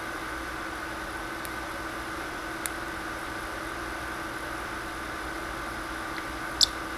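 Steady electrical hum with a few held tones, over which a parrotlet gives two brief high chirps: a faint one about two and a half seconds in and a sharper, louder one near the end.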